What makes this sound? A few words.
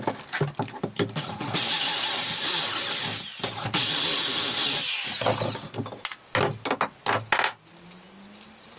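jigsaw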